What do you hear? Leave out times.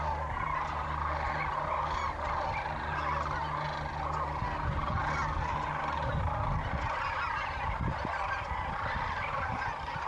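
A large flock of geese calling continuously: a dense chorus of many overlapping honks. A few low bumps on the microphone stand out.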